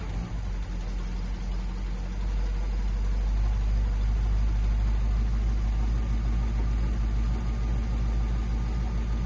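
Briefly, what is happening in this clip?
1970 Dodge D500 dump truck's engine running after five years parked, fed through a single-barrel carburettor.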